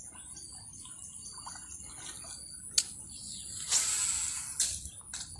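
Fishing reel whirring as line runs out during a lure cast, a brief rush about three and a half seconds in with a few sharp clicks around it. Behind it, a steady high insect drone and repeating short chirps.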